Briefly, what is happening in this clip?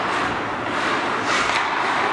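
Hockey rink sound: sharp taps of a stick on the puck and skates scraping the ice, under indistinct voices from the benches.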